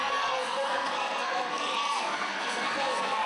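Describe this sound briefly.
Roller derby arena crowd cheering and shouting, many high voices yelling at once at a steady loud level.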